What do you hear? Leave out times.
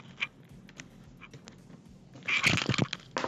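Handling noise on a desk.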